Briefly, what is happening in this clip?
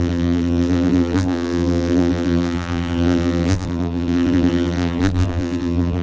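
Husqvarna FE 250 four-stroke single-cylinder enduro motorcycle engine running under load on a rocky trail, mostly at a steady pitch.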